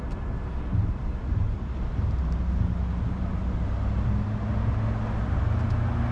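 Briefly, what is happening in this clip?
Road traffic passing close by: a steady low rumble of engines.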